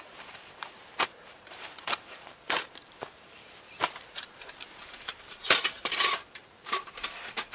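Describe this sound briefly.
Thin titanium panels of a Bushbox XL Titanium folding stove clicking and clinking as they are slid out of a fabric pouch and fitted together by hand.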